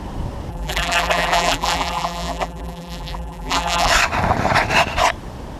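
Rustling and scraping close to the microphone in two bursts of about a second and a half each, the first starting about half a second in and the second about three and a half seconds in, followed by a short tick near the end.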